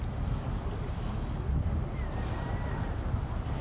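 Wind buffeting the microphone over a steady low rumble of shore ambience, with small waves washing at the water's edge. A faint high tone sounds briefly in the middle, and a sharp click comes near the end.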